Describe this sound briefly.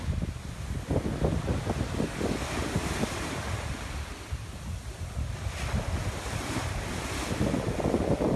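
Ocean surf breaking and washing up the sand in repeated swells, with wind buffeting the microphone.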